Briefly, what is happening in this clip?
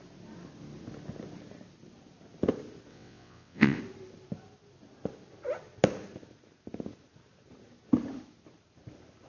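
Handling noise from a package being unwrapped close to the microphone: a string of sharp knocks and clicks at irregular times.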